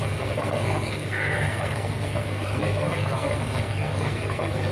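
Fish curry boiling in a clay pot: a faint, steady bubbling of the gravy.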